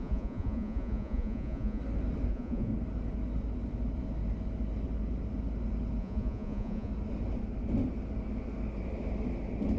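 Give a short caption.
Cabin noise of an MTR Airport Express CAF electric train running at speed: a steady rumble of wheels on track.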